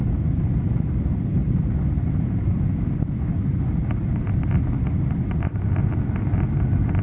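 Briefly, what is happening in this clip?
Steady low rumble of an airliner cabin during the descent to land: engine and airflow noise heard from a window seat.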